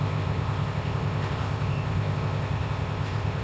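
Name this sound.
fire engine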